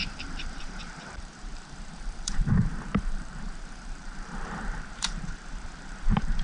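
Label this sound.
kayak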